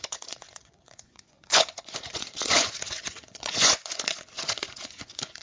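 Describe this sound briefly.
A foil wrapper on an Upper Deck Artifacts hockey card pack being torn open and crinkled by hand.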